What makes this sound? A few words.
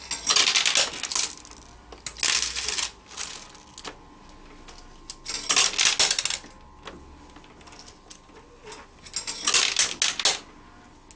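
coin pusher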